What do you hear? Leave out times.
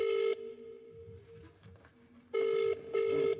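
Telephone ringing tone heard down the line, the British double ring.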